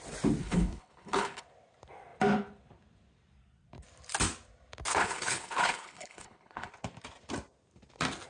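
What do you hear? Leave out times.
Iris Ohyama dial-timer microwave oven running with a steady hum.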